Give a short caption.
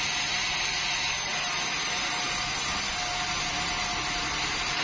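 Sawmill saw running steadily while a squared red meranti log is fed through it, a continuous mechanical sawing noise.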